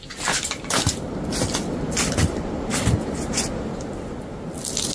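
Irregular crunching and squishing of wet snow, with scattered sharp crackles and three soft thumps in the first half.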